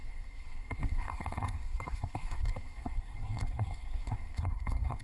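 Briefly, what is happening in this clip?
Mountain bike descending a rough, rutted dirt trail at speed: rapid rattling and knocking of the bike over the bumps, with heavy wind rumble on the microphone.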